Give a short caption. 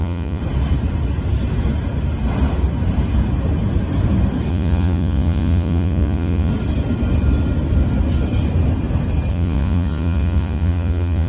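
Freight train of enclosed autorack cars rolling past, a steady rumble of steel wheels on the rails.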